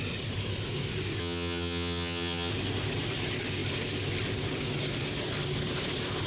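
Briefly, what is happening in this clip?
A pair of GE AC44i diesel-electric locomotives pulling a loaded 136-car iron ore train up a grade, their engines droning under load. The sound grows steadily louder as they approach.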